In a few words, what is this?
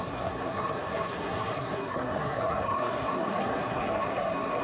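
steam locomotive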